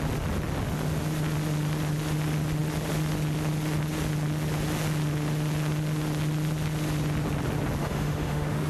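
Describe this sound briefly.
A steady low hum holding one pitch, over an even hiss.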